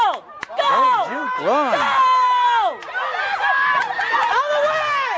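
Spectators shouting and screaming from the sideline: several high-pitched voices in long, drawn-out calls that rise and fall, at times overlapping.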